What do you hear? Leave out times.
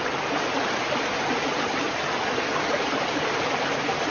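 Steady rushing water, an even hiss that holds at one level with no separate rise and fall of waves.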